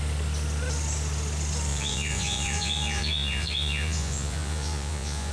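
A songbird sings a quick run of about six repeated notes starting about one and a half seconds in, over a steady low hum and faint high chirping from the woods.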